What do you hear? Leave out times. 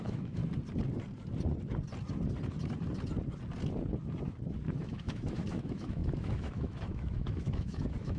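Mountain bike rattling over a rocky dirt trail on a fast descent: tyres crunching on loose rock under a steady clatter of small knocks.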